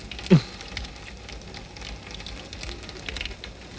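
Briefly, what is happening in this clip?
A faint steady crackle with scattered clicks.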